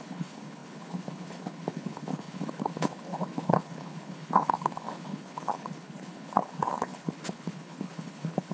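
Irregular soft clicks and knocks heard underwater through a submerged camera, over a low steady hum, with a few louder knocks about three and a half, four and a half and six and a half seconds in.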